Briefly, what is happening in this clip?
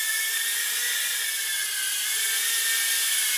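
Makerfire micro FPV ducted-fan racing quadcopter in flight: its tiny motors and ducted propellers give a high-pitched whine whose pitch rises and dips as the throttle is worked.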